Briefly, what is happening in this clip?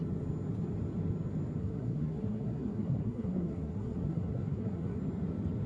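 Steady low rumble heard inside the cabin of a Boeing 737-300, its CFM56 turbofan engines running at low power while the plane taxis, with a faint steady high whine.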